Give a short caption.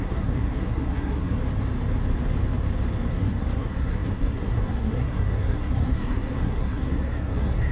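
Heavy truck diesel engine running steadily at low revs, with reversing alarms beeping.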